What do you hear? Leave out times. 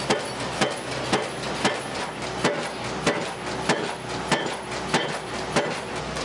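Tracked piling rig's engine running steadily.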